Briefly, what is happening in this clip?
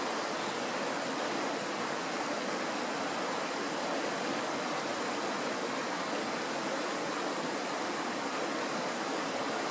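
Shallow mountain stream rushing steadily over stones, with white water breaking over a rock.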